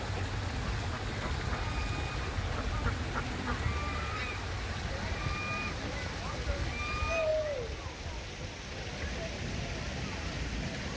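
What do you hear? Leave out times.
Steady rush of water from an artificial rock waterfall trickling into a pond.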